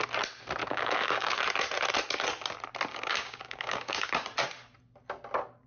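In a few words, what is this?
plastic packaging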